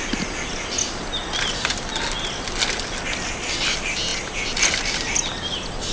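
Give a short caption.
Birds chirping in short, repeated calls over a steady outdoor hiss, with a few soft clicks.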